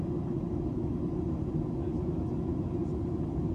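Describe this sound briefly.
Steady cabin noise of a Boeing 737-800 in flight on its descent: the deep rush of airflow and the drone of its CFM56-7B turbofan engines heard from a seat over the wing.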